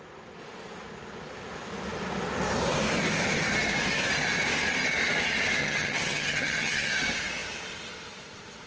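Electric locomotive-hauled RegioJet passenger train with yellow coaches passing through a station: wheel-and-rail noise swells over about three seconds, holds loud for about four seconds with a high, wavering tone over the rumble, then fades as the last coaches go by.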